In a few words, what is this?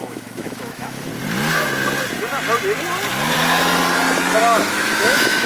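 snowmobile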